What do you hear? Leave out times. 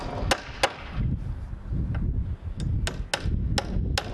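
Claw hammer driving a 16d nail through a 2x4 brace into a wall stud (toenailing).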